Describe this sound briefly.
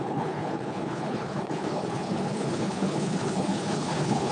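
Automatic car wash heard from inside the car.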